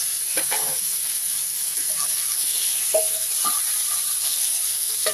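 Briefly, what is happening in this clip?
Sliced pork and garlic sizzling in a hot frying pan, with a few short clicks and scrapes of tongs turning the meat.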